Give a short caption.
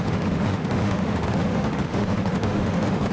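Mascletà barrage of salute shells exploding in a very loud, continuous roll of bangs.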